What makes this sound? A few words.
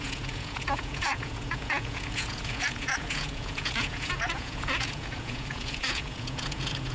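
stingless bee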